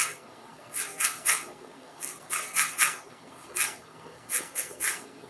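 Lemon rind being zested on a metal box grater: short scraping strokes in quick runs of two to four, with brief pauses between runs.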